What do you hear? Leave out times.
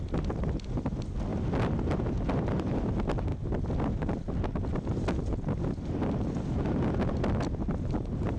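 Heavy wind buffeting the camera's microphone: a loud, low rumble that gusts and dips throughout.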